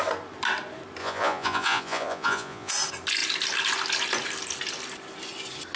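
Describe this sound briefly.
Eggs knocking against a small stainless steel saucepan: a string of irregular clicks and knocks with one ringing metallic clink.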